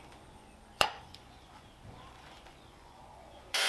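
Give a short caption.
About five sharp taps of a metal tool on the cleaver's handle end.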